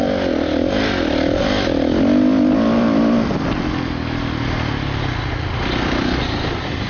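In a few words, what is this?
dirt bike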